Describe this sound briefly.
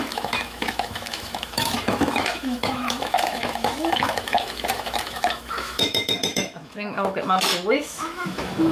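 Spoon clinking against a glass measuring jug as seasoning and cure are stirred into water to dissolve them: irregular clinks and scrapes.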